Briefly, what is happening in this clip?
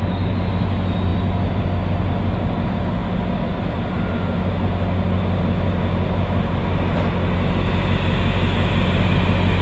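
Alsthom AHK diesel-electric locomotive 4218 running as it approaches at the head of a passenger train. Its engine gives a steady low hum that grows gradually louder.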